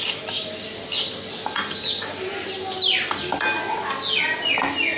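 Small birds chirping, a run of quick, sharply falling high calls that come thickest about three seconds in, with a few light clinks of steel kitchenware.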